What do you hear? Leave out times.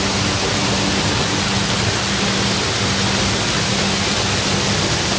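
Steady rushing of a waterfall, water pouring over rock into a plunge pool.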